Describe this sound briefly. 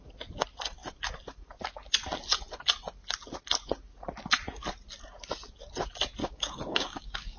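A person eating rice noodles with chopsticks: slurping the noodles in and chewing them, a dense, uneven run of wet smacks and crunchy clicks.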